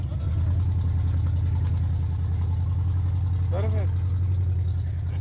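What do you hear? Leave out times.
Jeep Wrangler's V8 engine, heard close and loud, revving in surges under load as the Jeep crawls over rocks.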